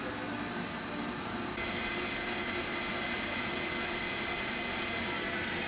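Otari MTR-90 Mark III multitrack tape machine rewinding a reel of alignment tape at high speed: a steady whirring rush of the reel motors and the tape running past the guides, with a high whine. About two seconds in it steps up louder and brighter as the rewind speeds up, then holds steady.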